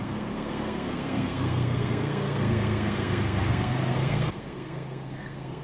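Low, steady engine hum, a little louder from about a second in, that drops off suddenly about four seconds in to a fainter hum.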